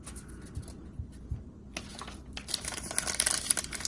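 A trading-card pack's wrapper is torn open and crinkled by hand, a dense crackling that starts about two and a half seconds in. Before it there are only a few faint taps from cards being handled.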